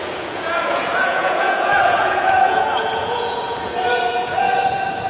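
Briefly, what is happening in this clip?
Live basketball in a gym hall: the ball bounces on the hardwood court, sneakers squeak with short, high, flat-pitched chirps, and players' voices echo in the hall.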